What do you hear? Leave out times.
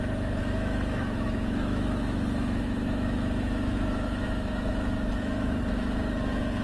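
CFMoto X8 ATV's V-twin engine running steadily, with an even, unchanging note.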